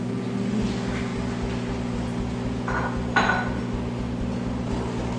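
A ceramic bowl and spatula clink against a frying pan as chickpeas are tipped into the curry and stirred. Two knocks come about three seconds in, the second a short ringing clink, over a steady low hum.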